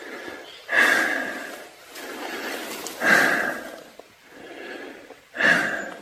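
A person breathing heavily close to the microphone: three audible breaths out about two and a half seconds apart, with fainter breaths between.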